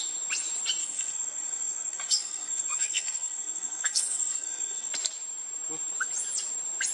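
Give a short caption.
Steady high-pitched insect drone, with about a dozen short, sharp high chirps scattered through it.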